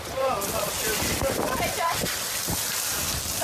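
A steady hiss like rain or spray, getting stronger about half a second in, with a few sharp clicks scattered through the middle.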